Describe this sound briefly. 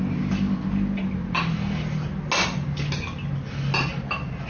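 Metal spoon and chopsticks clinking against ceramic and stoneware bowls during a meal. There are a handful of separate sharp clinks.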